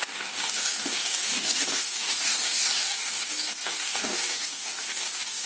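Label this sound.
frying food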